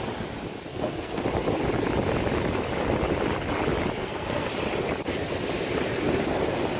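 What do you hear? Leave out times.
North Sea surf on a rising tide.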